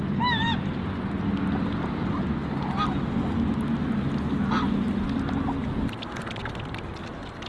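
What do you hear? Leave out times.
Farmyard poultry calling: scattered short calls over a steady outdoor background.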